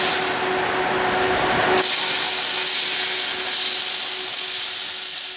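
Plasma arc of a Koike Aronson CNC plasma cutting system cutting steel plate: a loud, steady hiss with a constant hum underneath. The hiss changes character for a moment about half a second to one and a half seconds in, then runs on and fades out near the end.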